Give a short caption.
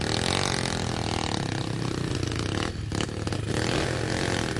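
Dirt bike engine revving up and down repeatedly.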